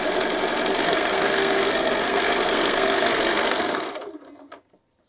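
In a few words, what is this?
sewing machine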